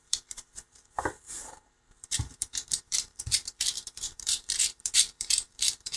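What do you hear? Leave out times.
Small hex screwdriver driving M2 screws through the propellers into the motors of a small FPV quadcopter.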